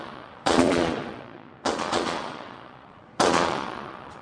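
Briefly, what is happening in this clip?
Gunshots in an indoor shooting range.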